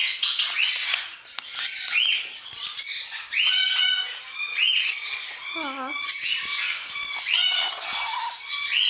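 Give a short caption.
Parrots squawking and chirping: a dense, nearly unbroken chatter of short, high calls.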